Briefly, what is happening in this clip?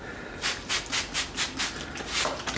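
Hands rubbing and flexing a strip of vegetable-tanned leather.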